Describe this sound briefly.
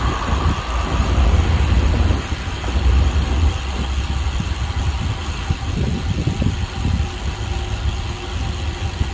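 Low, uneven rumble of wind and road noise picked up while riding a bicycle through city streets.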